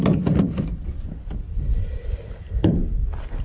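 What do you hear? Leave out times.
Tools and a bottle being put away in a plastic tool case: a string of irregular clunks, knocks and clicks, with footsteps on gravel and a steady low rumble underneath.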